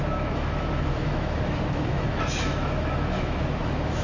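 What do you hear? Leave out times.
Large garage drum fan running, a steady loud whoosh with a low hum.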